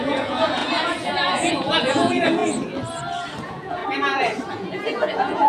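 Several people chattering at once, voices overlapping with no single clear speaker.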